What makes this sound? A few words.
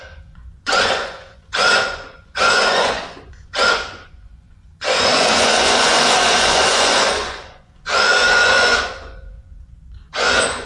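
RC model motor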